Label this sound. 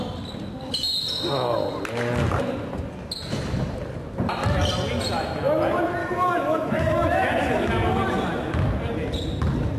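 basketball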